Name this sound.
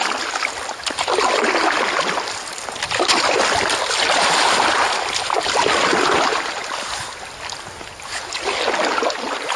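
kayak paddling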